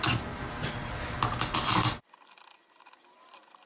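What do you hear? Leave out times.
Small metal parts and tools clicking and clinking irregularly as screws, hex keys and fittings are picked up and handled during assembly of a pneumatic collet closer.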